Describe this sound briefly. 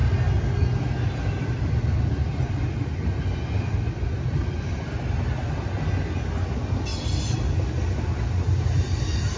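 Double-stack container freight train rolling past: a steady low rumble of wheels on rail.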